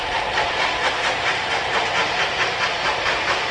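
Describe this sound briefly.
Bulleid Light Pacific steam locomotive approaching under steam, its exhaust beats over a steady hiss growing steadily louder and a little quicker.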